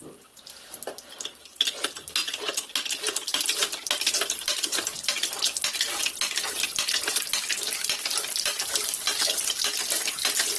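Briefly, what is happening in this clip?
Water dripping and running out of wet paper pulp being squeezed in a metal briquette press, with scattered knocks from handling the press.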